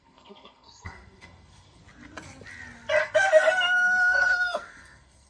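A rooster crowing once, about three seconds in: a short first note and then a long held note, lasting nearly two seconds.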